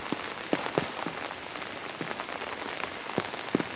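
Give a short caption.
Heavy rain falling on a tent's fabric and clear vinyl windows, heard from inside.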